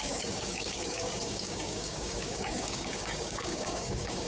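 Shallow frying oil sizzling softly with scattered small crackles around a breadcrumb-coated pork chop as it is lifted out of the pan, done frying.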